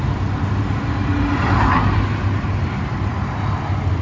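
Car cabin noise heard from inside the vehicle: a steady low engine and road rumble, with a faint swell in the noise about two seconds in.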